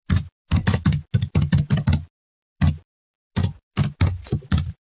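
Computer keyboard keys clicking in quick, irregular runs as a line of text is typed. A short pause comes near the middle, and the typing stops shortly before the end.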